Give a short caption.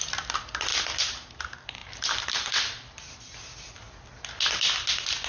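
Aerosol spray paint can sprayed in a series of short hissing bursts.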